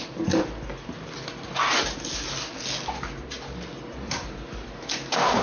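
Cardboard shipping box being opened by hand: flaps folded back and a styrofoam lid lifted out, making a few short scraping and rustling noises, the loudest about five seconds in.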